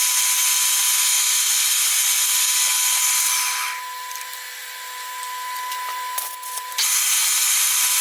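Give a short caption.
Milling machine cutting an 8 mm keyway into a 35 mm steel shaft. Three stretches of steady cutting noise start and stop abruptly.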